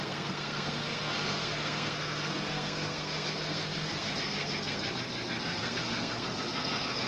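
Inside a moving pickup truck's cab: steady road noise with a low engine hum that fades about halfway through, the tyres running on a wet road.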